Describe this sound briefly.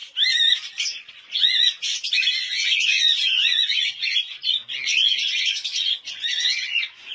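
A flock of budgerigars chattering and chirping in an aviary.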